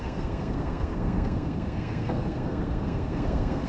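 Wind rushing over the camera microphone with the low, steady rumble of a mountain bike rolling fast over a dirt trail.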